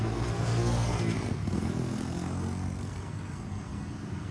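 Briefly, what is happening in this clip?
A road vehicle's engine running loud and close.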